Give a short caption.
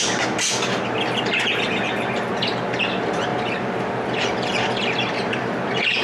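Several male budgerigars chattering.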